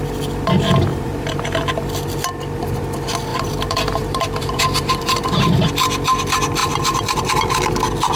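Handling of Pringles chips and plastic sandwich bags: rubbing, crinkling and light clicking that get busier about halfway through, over a steady low hum.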